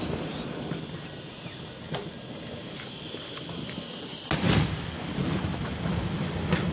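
Beraq aerial firework shells bursting. One sharp, loud bang comes a little after halfway, a weaker bang about two seconds later, and fainter distant reports earlier, all over a low rumble.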